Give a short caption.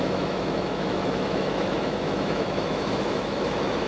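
Fire engine pump and motor running steadily at working speed, supplying the hose lines, with water spraying from the nozzles. The drone is unbroken, with a few steady hum tones over a constant hiss.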